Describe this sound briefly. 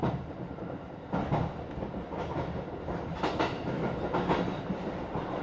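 Tokyo Metro 16000 series electric train rumbling along with its wheels clacking over rail joints. It grows louder, and the clacks come slightly closer together as it picks up speed.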